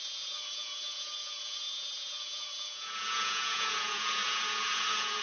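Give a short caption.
Angle grinder running steadily with a dish-shaped grinding wheel while the teeth of a circular saw blade are ground on it, a hiss over a high motor whine.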